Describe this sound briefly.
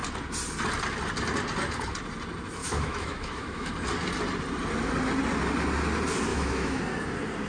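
Natural-gas Peterbilt 320 automated side-loader garbage truck at work: the engine runs steadily while the hydraulic arm lifts and tips a recycling cart.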